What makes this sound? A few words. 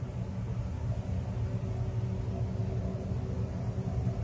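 ambient drone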